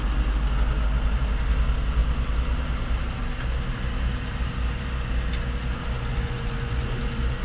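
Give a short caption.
Ursus tractor's diesel engine running steadily, heard from inside the cab, mixed with a combine harvester working close alongside.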